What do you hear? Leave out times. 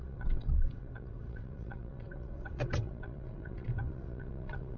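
2006 Ford Focus 100 bhp petrol engine running at low speed, heard from inside the cabin.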